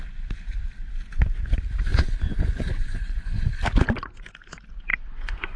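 Water sloshing and splashing with scattered knocks and clicks, just after a fish has struck an ultralight lure. A steady high whine runs underneath and stops about four seconds in.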